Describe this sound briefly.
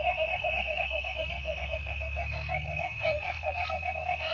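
Night chorus of frogs trilling in fast pulses, breaking off briefly a few times, over a steady high-pitched chirring of crickets.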